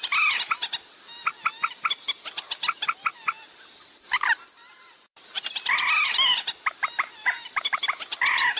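Common moorhen calling: a rapid run of sharp clucks broken several times by louder cackling calls.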